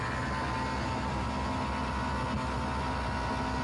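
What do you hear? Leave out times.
Very loud, distorted, bass-heavy sound from a large stacked DJ speaker system, a steady drone with a held higher tone and no clear beat.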